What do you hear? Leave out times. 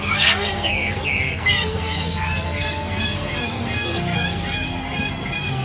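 Many birds calling at once: overlapping chirps and louder calls.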